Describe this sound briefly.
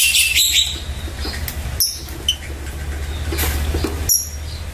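Lovebirds chattering.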